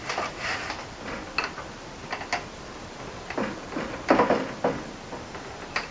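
Metal wrench clicking and clinking against a flare nut on an air conditioner's copper refrigerant pipe as the nut is tightened: a series of irregular light ticks, a little louder and more clustered near the end.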